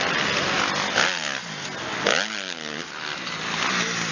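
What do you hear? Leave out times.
Motocross bike engines revving hard as the bikes ride past one after another, each pass rising and falling in pitch as the riders open the throttle and shift.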